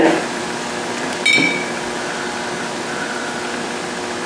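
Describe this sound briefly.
Glass mason jars clinking against metal as they are opened and fuel line pieces are taken out with pliers.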